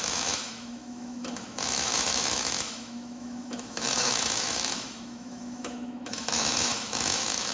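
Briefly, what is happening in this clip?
A MIG welder laying short stitch welds on a steel truck frame.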